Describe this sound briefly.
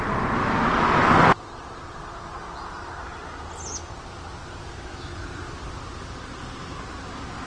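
Cars passing on a road.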